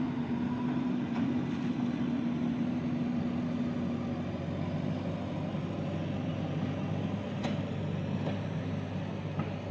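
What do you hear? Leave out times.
JCB 3DX backhoe loader's diesel engine running at work, its note shifting a little as it is loaded.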